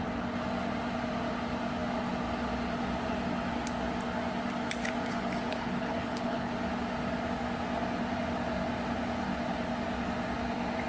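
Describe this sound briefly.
Steady, even hum of a running room appliance or fan.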